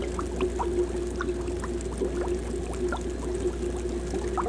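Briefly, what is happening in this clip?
Aquarium air bubbles rising and popping at the water surface in quick, irregular little plinks and gurgles, over a steady low hum.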